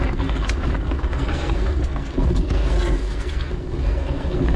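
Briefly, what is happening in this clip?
Wind buffeting a chin-mounted action camera's microphone during a ride down a dirt singletrack, over a steady rumble with scattered clicks and rattles from the trail surface.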